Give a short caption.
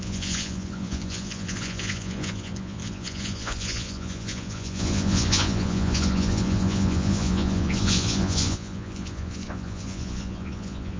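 Salt poured from a glass jar onto pork belly in a foil-lined baking tray, the grains pattering and rustling in irregular spurts.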